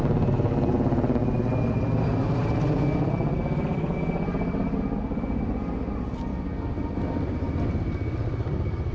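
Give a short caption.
An aircraft, most likely a helicopter, passing overhead.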